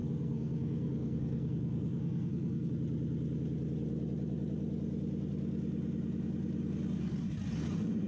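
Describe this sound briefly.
Toyota 1UZ-FE 4.0-litre V8, on a newly set-up aftermarket ECU with individual ignition coils, starting for the very first time from cold.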